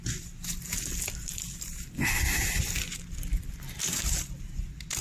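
A flat stone being lifted off the ground by hand and the soil, pebbles and dry grass under it disturbed: scraping, rustling and small knocks, with a longer scrape about two seconds in and a sharp click about four seconds in.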